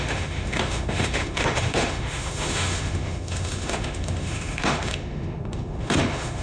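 Plastic packaging crinkling and rustling as a package is handled and opened, with several sharp crackles.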